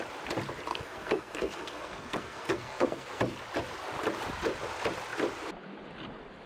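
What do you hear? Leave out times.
Water splashing and rushing around a canoe being paddled through moving river water, with many small irregular splashes.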